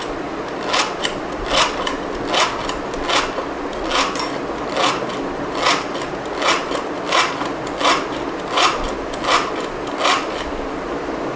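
Hand-operated metal whisk beating egg, powdered sugar and oil in a glass bowl. Its loops strike and scrape the glass in a steady rhythm of a little over one stroke a second, stopping shortly before the end.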